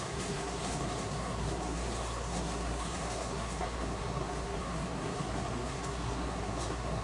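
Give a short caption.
Steady hum of a stationary Meitetsu 6000 series electric train's on-board equipment and air conditioning, with two steady whining tones over a low drone.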